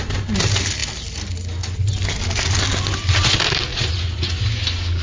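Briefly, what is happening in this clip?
Close rustling, crinkling and scraping as the wire bird trap and its grain-covered floor are handled right by the microphone.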